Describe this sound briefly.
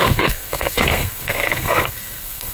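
Mamod TE1A toy steam traction engine running.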